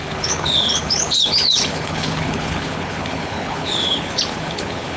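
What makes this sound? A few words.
bird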